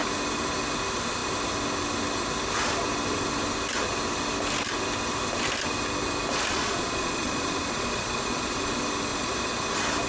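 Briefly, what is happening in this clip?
SMT pick-and-place machine running: a steady whir of its motors with irregular sharp clicks as it picks HDMI connectors from the tape feeder and places them on circuit boards.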